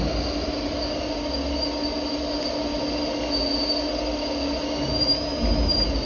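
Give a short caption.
Radio-controlled model Liebherr 954 excavator's motors whining steadily as it digs.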